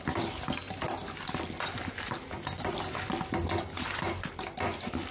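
Hand mixing wet curry and potato pieces in a stainless steel bowl: irregular squelches, scrapes and clicks against the metal, several a second.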